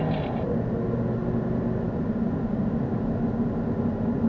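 Car engine running steadily under road and tyre rumble, a low even drone carrying a few steady engine tones.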